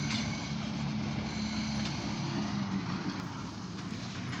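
Diesel freight locomotive running as it hauls a short string of freight cars past, heard through the windows of a car. Its low engine hum weakens in the second half.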